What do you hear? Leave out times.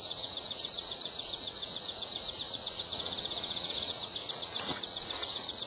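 Australian cicadas calling.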